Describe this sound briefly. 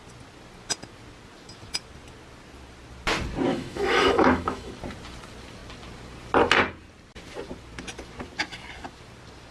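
Small metal drill parts being handled and set down on a wooden workbench.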